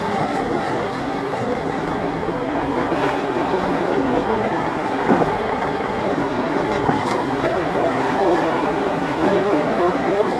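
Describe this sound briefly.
Outboard motors of boats running through rough inlet water, a steady engine drone mixed with the wash of waves and spray.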